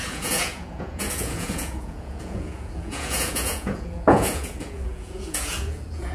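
Drywall trowel scraping across a ceiling in a series of irregular strokes, spreading joint compound for a skip-trowel texture, with a sharp knock about four seconds in.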